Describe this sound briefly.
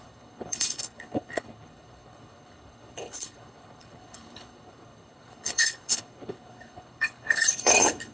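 Small tin cow bells clinking and rattling as they are handled and wired onto a wreath, in several separate bursts.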